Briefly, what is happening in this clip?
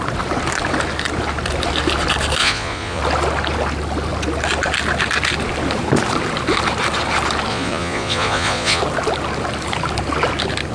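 Knife working through a bass as it is split open along the back: irregular small cuts, scrapes and crunches, a few of them sharper.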